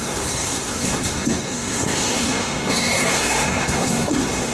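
Automatic sticker labeling machine running: a steady mechanical whir and hiss with irregular clicks and knocks, two of them sharp and loud, and a few brief thin squeals near the middle.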